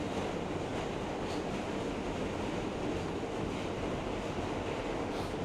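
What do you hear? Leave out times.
A New York City Subway train running at speed through a tunnel, heard from inside the front car: a steady loud rumble with scattered clicks of the wheels over the track.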